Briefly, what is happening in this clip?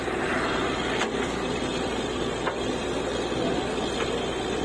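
Truck-mounted borewell drilling rig running: a steady engine drone with a low hum, with a couple of faint metal clinks.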